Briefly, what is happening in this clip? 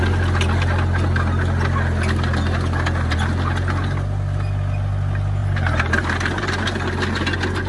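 Diesel engine of heavy earthmoving machinery running.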